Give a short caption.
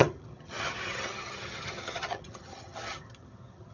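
Kitchen handling noises.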